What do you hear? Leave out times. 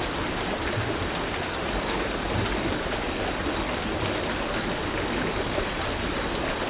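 Water falling steadily over a small stacked-stone garden waterfall, splashing down the rocks in a continuous even rush.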